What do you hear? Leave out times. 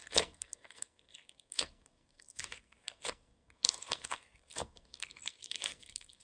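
Clear slime being kneaded and stretched by hand, making irregular sticky crackles, clicks and small pops.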